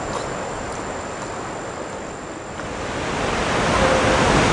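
Steady rushing outdoor noise with no clear source, dipping briefly about two and a half seconds in, then coming back louder.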